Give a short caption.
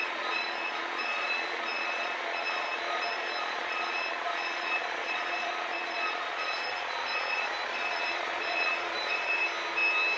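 Steam boiler's low-water alarm beeping in a rapid, steady pulse, which signals that the water is still below its set level. Under it, the electric feed-water pump runs steadily as it fills the boiler.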